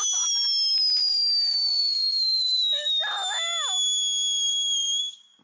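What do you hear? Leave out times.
Consumer ground fireworks.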